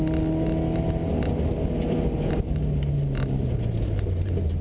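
In-car sound of a Subaru rally car's flat-four engine under load on a snowy gravel stage, with tyre and road noise and scattered sharp ticks. About halfway through the engine note breaks briefly. It then sinks over the next couple of seconds and picks up again near the end.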